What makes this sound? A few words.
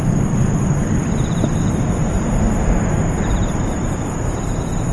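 jet aircraft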